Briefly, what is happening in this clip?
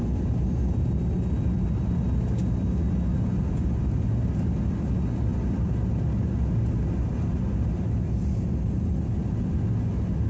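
Steady cabin roar of an Embraer E175 airliner on descent, heard from inside the cabin: airflow noise and its two GE CF34 turbofan engines, with faint whining tones above the rumble.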